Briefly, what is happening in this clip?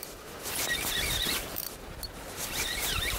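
Fishing reel being cranked in three short spells, a faint rapid clicking whir, as a hooked striped bass is reeled in.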